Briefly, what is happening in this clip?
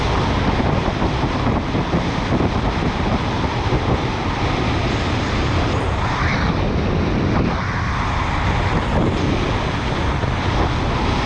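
Steady wind rushing over the microphone of a motorcycle at road speed, mixed with its engine and road noise.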